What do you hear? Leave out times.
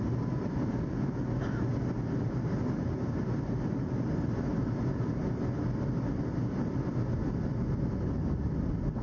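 Steady cabin drone of a Boeing 757-200 in descent: the rumble of its Pratt & Whitney PW2037 engines and the rush of air along the fuselage, heard from a window seat behind the wing.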